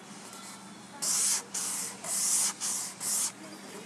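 400-grit wet sandpaper on a hand sanding block, rubbed back and forth over wet automotive primer. It starts about a second in with about five quick strokes. This is block-sanding the primer to level a low spot in the body panel.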